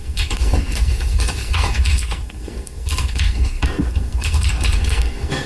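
Computer keyboard being typed on: irregular key clicks in short runs over a faint low hum.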